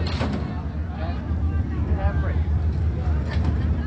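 Dirt-track modified race car engine idling with a steady, deep rumble, with voices over it.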